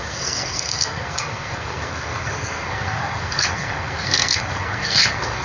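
Carving knife paring thin shavings from a small block of alder wood: a handful of short, faint slicing cuts.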